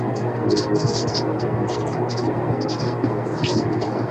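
Pen writing on paper: faint, irregular short scratches as names are written down.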